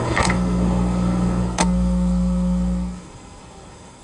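Two sharp clicks, with a steady electrical hum setting in after the first. About three seconds in, all sound cuts off to dead silence, an audio dropout.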